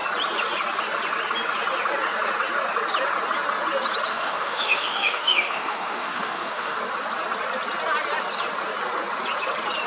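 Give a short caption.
Steady, high-pitched drone of a roadside insect chorus, unbroken throughout.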